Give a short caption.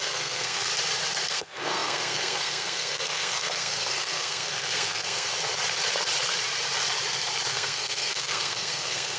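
Steady rain falling on forest foliage: a fine, even hiss sprinkled with small drop ticks.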